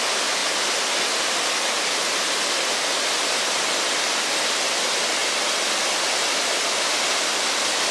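Waterfall pouring over rock ledges: a steady, even rush of water, more hiss than low rumble.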